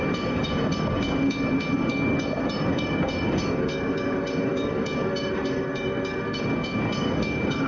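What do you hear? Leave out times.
Level-crossing warning bell ringing steadily with fast, even strokes as heritage passenger carriages roll through the crossing, their wheels rumbling on the rails.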